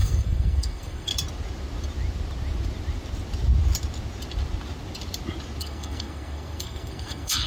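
Barbed wire and a steel splicing tool clinking as the wire is wrapped by hand into a splice: scattered light metallic ticks, with one louder, briefly ringing clink near the end.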